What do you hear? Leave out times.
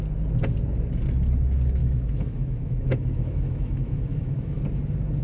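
Car driving slowly on a snow-covered road, heard from inside the cabin: a steady low drone of engine and tyres that swells and eases a little.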